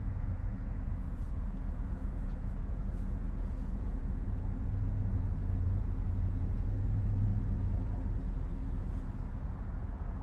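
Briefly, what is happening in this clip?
Steady low vehicle rumble outdoors.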